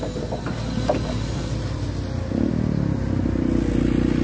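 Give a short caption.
Road traffic: a small truck and cars driving past. After a cut, a tracked excavator's diesel engine running as its grapple grabs logs.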